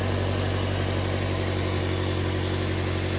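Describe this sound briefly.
Supercharged 1994 Subaru Sambar's four-cylinder engine running at a raised, steady speed.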